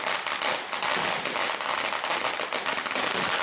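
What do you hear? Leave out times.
Firecrackers of a Kerala temple fireworks display (vedikettu) going off in a dense, unbroken crackle at ground level.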